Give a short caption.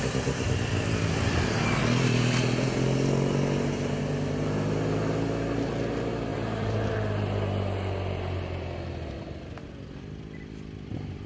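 Touring motorcycles riding past one after another, engine pitch rising and falling as each goes by.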